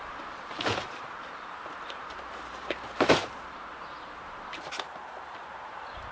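Cardboard boxes being set down on one another in a stack: four or five short dull knocks, the loudest about three seconds in.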